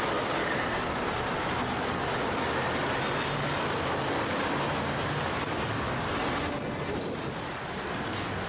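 Steady city street traffic: cars and other motor vehicles running close by, with a continuous low engine hum.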